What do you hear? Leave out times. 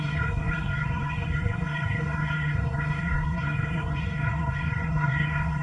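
Level crossing alarm bells ringing steadily while an approaching diesel locomotive's low engine drone builds.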